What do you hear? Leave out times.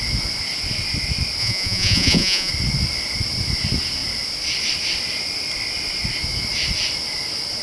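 Night insects, crickets, trilling steadily in high pulsing bands.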